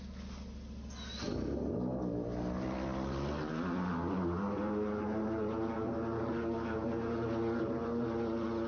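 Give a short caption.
A drain jetter running at high pressure as its jetting hose works in a blocked drain.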